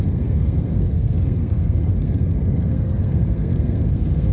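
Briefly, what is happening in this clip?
Airbus A320 cabin during the takeoff roll: the jet engines at takeoff power and the wheels rumbling on the runway, a loud, steady rumble with a faint steady hum over it.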